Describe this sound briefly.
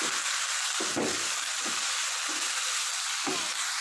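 Chopped amaranth leaves sizzling in a hot metal kadai while a wooden spatula stirs them, with a few short knocks of the spatula against the pan.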